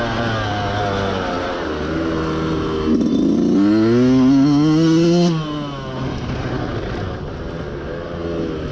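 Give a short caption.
Dirt bike engine running hard on a dirt track, heard from on the bike. Its pitch climbs and falls again and again.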